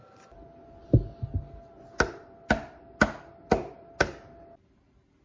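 A dark metal financier pan filled with batter being rapped on the table to knock out air bubbles: a few dull thuds, then five sharp knocks about two a second.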